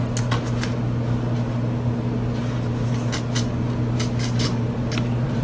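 Steady low hum, with a scattering of light, sharp clicks in small clusters.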